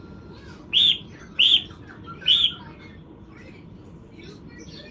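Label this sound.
cockatiel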